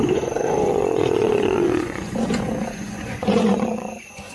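Lions fighting, a nomad male against two lionesses defending their cubs, giving aggressive calls: one long call for about the first two seconds, then shorter calls after a brief lull.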